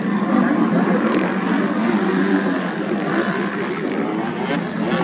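Motocross bike engines running and revving together during a grasstrack race, their pitch rising and falling.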